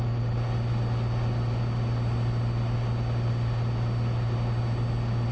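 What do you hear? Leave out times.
Cessna 182 Skylane's six-cylinder piston engine and propeller droning steadily in level cruise, heard from inside the cabin as a constant low hum with a wash of noise over it.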